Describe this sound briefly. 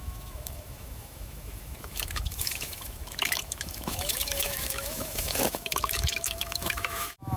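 Water splashing and dripping in short, scattered bursts as hands handle a freshly caught catfish in shallow muddy water and it lies in a water-filled tub.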